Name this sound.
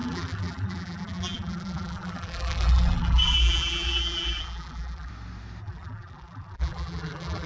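truck engine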